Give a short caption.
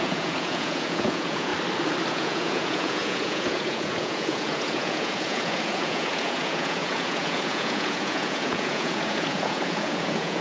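Water of a rocky creek rushing and cascading over boulders and small falls.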